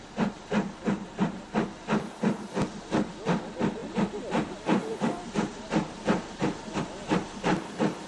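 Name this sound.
steam locomotive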